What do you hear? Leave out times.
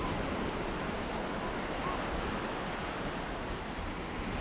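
Gentle surf washing onto a sandy beach, mixed with wind buffeting the microphone: a steady rushing noise.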